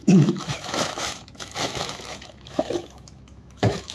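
Plastic packaging crinkling and rustling in irregular bursts as a small cardboard box is opened and a hookah part in a clear plastic bag is handled, with a short voice sound near the start.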